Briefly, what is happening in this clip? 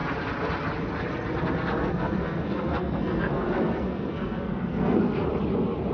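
A fixed-wing aircraft flying past.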